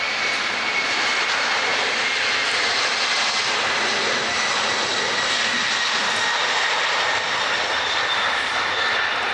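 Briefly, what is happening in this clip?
Boeing 747-400's four Rolls-Royce RB211 turbofans at takeoff thrust as the jet accelerates past on its takeoff roll.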